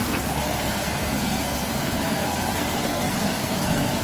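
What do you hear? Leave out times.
Diced bacon and onions sizzling in a frying pan, a steady crackling hiss over a low steady hum.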